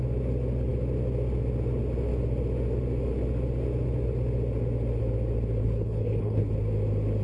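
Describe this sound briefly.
Single piston engine and propeller of a Robin light aircraft, heard inside the cockpit, running in a steady drone while the plane descends towards the runway.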